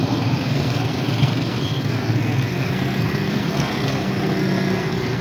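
Motor vehicle engine running steadily with a low hum, over street traffic noise.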